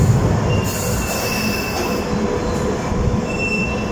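London Underground Piccadilly line 1973 Stock train running into a deep-level tube platform and slowing, with a rumble and clatter. A hiss comes about a second in, and thin high squeals sound twice as it brakes.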